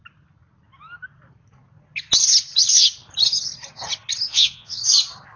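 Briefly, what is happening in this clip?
Newborn long-tailed macaque screaming: shrill, wavering squeals that come in three long bouts, each broken into rapid cries, the distress cries of an infant monkey.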